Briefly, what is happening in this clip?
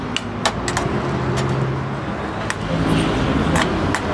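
Metal spoon clinking and scraping against a steel bowl as the lamb, chickpeas and potato of dizi are stirred, a string of irregular sharp clicks. A steady background noise runs underneath.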